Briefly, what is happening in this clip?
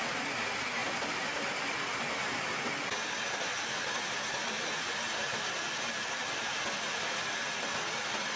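Steady noise of jet engines and rushing air heard aboard an aircraft in flight, with a faint high whine.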